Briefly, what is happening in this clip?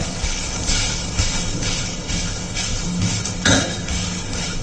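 A steel spoon stirs and mashes boiled potato into sautéed vegetables in a stainless-steel kadai, scraping against the pan while the mix sizzles on the heat.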